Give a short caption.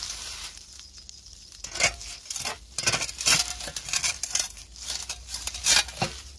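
Scrap metal being dug out of dry leaves and soil: rustling and scraping.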